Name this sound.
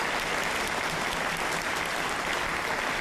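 applause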